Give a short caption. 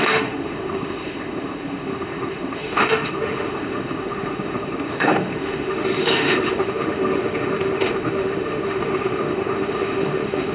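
Stainless steel plate clattering against a steel cooking pan.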